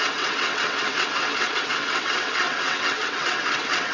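Round-column mill drilling a hole through square bar stock: a twist drill cutting metal in a steady grind over the running spindle motor.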